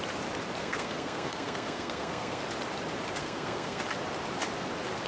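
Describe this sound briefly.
Light rain falling: a steady soft hiss with a few scattered drop ticks.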